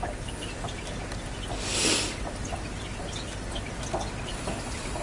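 Paper pages of a softcover book being flipped one after another: scattered soft paper ticks, with one louder page swish about one and a half seconds in, over a faint low hum.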